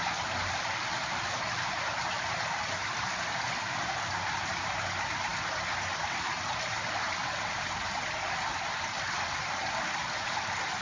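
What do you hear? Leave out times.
Running water, a steady unbroken splashing that does not change.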